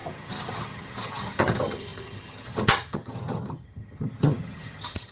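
Crinkling and rustling of a paper instruction sheet being handled, with scattered clatters and one sharp knock about two and a half seconds in.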